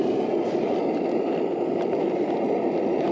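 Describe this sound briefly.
Irregular rustling with sharp crackling clicks.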